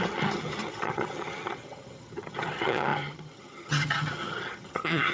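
A hand rummaging in a plastic popcorn bucket and popcorn being chewed, with short breaths through the nose and closed-mouth hums. The loudest rustling bursts come about two and a half seconds in and near the end.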